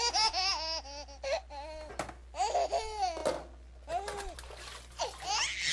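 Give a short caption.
High-pitched laughter in quick repeated bursts, rising and falling in pitch.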